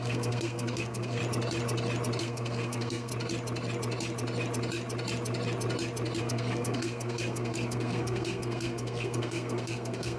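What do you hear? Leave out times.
Homemade propane-fuelled slide-valve flywheel engine being spun by an electric motor through a rope belt, clattering steadily over a constant hum.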